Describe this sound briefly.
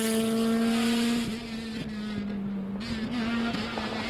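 Rally cars driven hard one after another on a special stage, engines revving high under full throttle, with the pitch dropping and climbing again at gear changes and lifts.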